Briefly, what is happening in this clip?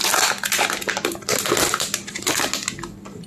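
Thin protective plastic film being peeled off a smartphone's back and crinkling in the hands, in irregular crackles.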